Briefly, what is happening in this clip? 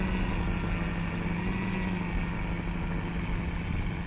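Electric RC model T-28 Trojan's motor and propeller running at a steady pitch on the ground.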